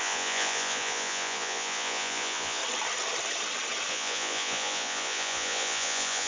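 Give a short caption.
Small rocky stream running steadily, its water pouring over a little cascade into a pool.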